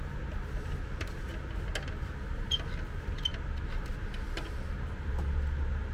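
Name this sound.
screwdriver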